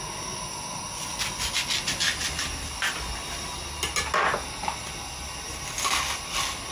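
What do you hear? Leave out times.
Scattered light clicks and knocks.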